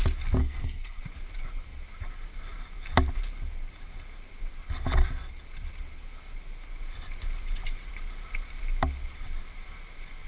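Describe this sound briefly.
Downhill mountain bike ridden fast over a dirt trail: a steady low rumble of wind on a helmet-mounted camera's microphone, with sharp knocks and clatters as the bike hits roots and bumps, a dozen or so through the run.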